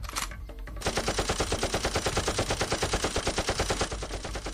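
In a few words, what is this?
gunfire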